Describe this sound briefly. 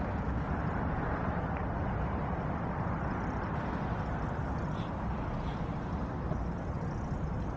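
Steady road traffic passing close by.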